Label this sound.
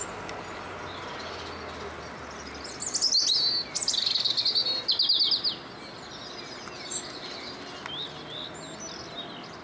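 bird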